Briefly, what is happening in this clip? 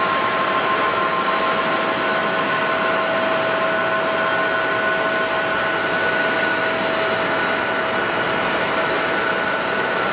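Boeing 777-200 airliner's jet engines running steadily: an even rushing noise with several steady high whining tones that hold their pitch, at a constant level throughout.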